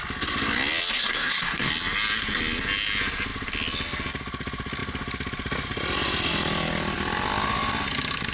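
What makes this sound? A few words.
dirt bike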